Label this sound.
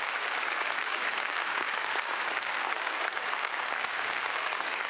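crowd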